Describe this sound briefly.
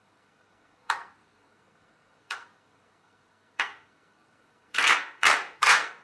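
A group clapping in unison.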